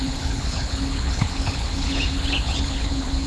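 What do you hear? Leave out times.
Scattered small birds chirping.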